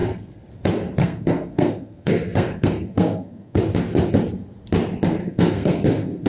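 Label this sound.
punching bag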